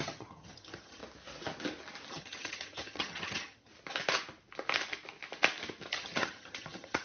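Wrapping being crinkled and rustled by hands unwrapping an item, in irregular bursts with a brief pause about three and a half seconds in.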